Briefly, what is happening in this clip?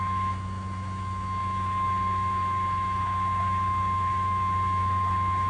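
Zenith 7S529 tube radio's speaker sounding a signal generator's steady test tone while the set is aligned on shortwave. The tone comes and goes in short spells as the tuning is adjusted.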